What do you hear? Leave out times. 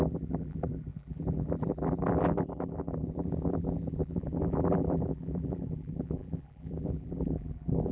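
Wind buffeting the microphone in gusts.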